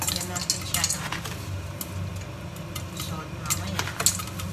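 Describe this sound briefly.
Popcorn kernels popping in a lidded pot on a gas stove: a steady scatter of sharp pops and clicks as the kernels burst and hit the lid and sides, over a steady low hum.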